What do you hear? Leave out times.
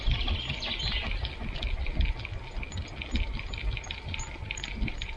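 A dog's paws padding along a dirt forest track, picked up by a camera on the dog's head, with a low rumble from the mount and faint high ticking throughout.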